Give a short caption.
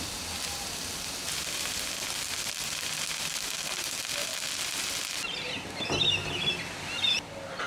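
Rice vermicelli and long beans sizzling and crackling in a hot wok.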